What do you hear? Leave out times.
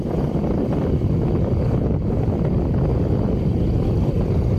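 Steady rumble of a two-wheeler riding along, its engine running under wind rushing over the microphone.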